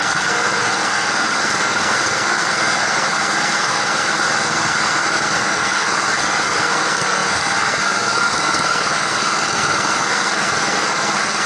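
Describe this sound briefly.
Engine of a 1968 Stothert & Pitt W28 Mk1 vibrating roller running steadily on its first functional test, the machine raised on blocks.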